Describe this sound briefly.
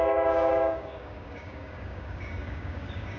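NJ Transit P40DC diesel locomotive arriving.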